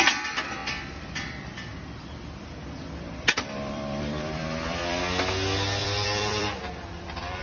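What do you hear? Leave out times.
Road traffic: a steady low engine hum.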